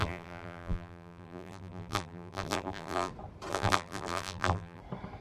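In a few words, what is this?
tape measure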